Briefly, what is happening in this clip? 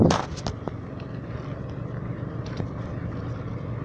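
Wind buffeting the phone's microphone, with a steady low rumble of bicycle riding on a concrete road.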